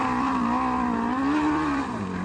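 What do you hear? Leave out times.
Engine of a racing Piaggio Ape three-wheeler on a dirt track, revving up and down through the corners, its pitch rising and falling again and again.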